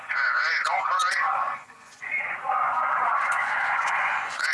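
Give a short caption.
Telephone audio from a jail call: indistinct voices and a steady background din heard through a narrow, phone-like line.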